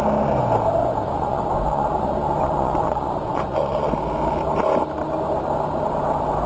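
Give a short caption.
Road traffic: a motorcycle engine passes close.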